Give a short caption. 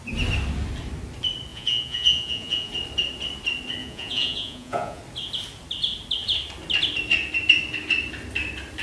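Ducklings peeping: runs of short, high-pitched peeps in quick succession, with brief gaps between runs.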